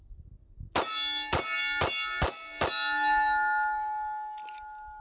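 Five quick shots from a Springfield Armory LAV 1911 in .45 ACP, starting about a second in and all fired within two seconds. Each hit rings a hanging steel target plate, and the ringing hangs on and slowly fades after the last shot.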